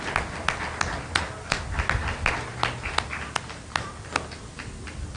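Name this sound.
clapping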